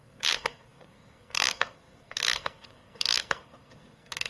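Spring motor of a GIC 16mm cine camera being wound by hand with its side winding key: five short strokes of ratcheting clicks, about a second apart, the last a quicker run of clicks.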